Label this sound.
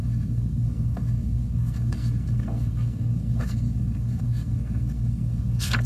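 oil pastel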